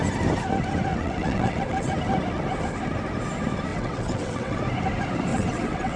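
Electric motor and gear drive of an RC scale crawler (Absima 3.4 chassis) whining steadily at low speed while it crawls over loose dirt and rocks.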